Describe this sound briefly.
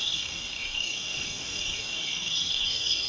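Night insects chirping in steady, repeating high trills.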